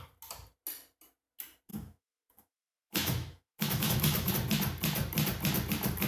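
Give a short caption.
Fast typing on a 1949 Royal Quiet De Luxe manual typewriter: a few scattered key strikes.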